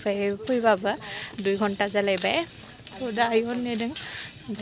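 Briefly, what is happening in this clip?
A woman talking steadily.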